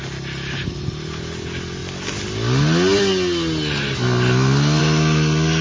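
Honda CRF dirt bike engine running, revved up and back down about three seconds in, then held at a higher, steady speed.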